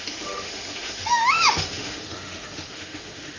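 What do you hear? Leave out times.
Tap water running steadily into a shallow tub, splashing.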